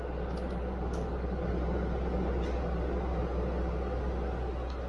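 Steady low mechanical hum of machinery running, with a few faint ticks about one and three seconds in.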